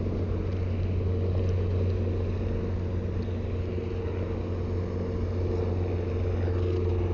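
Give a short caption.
A steady low motor hum made of several even tones, with a few faint clicks.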